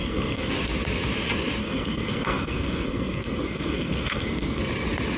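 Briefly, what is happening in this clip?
Whole squid sizzling in a small metal pan over a wood fire while being cut into rings, with several sharp clicks of metal tongs and a knife against the pan.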